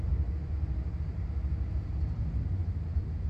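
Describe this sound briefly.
Volvo B8RLE bus's six-cylinder diesel engine and driveline heard from inside the passenger cabin while the bus drives, a steady low drone whose pitch rises and falls as the bus speeds up and eases off.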